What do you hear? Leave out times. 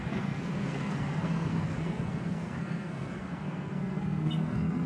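A motor vehicle engine running close by, a steady low hum that rises and falls slightly in pitch, over general street traffic noise.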